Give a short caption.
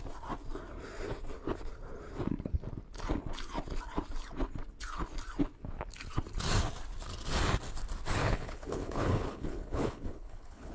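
Freezer frost being bitten and chewed, a crisp, crackly crunching of many irregular bites and chews.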